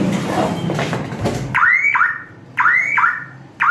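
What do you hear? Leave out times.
Aftermarket car alarm siren sounding on the bench.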